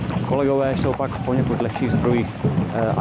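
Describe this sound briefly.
A man speaking in short phrases, with steady outdoor background noise underneath.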